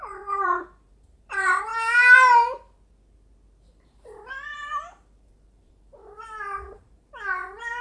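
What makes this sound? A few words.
cat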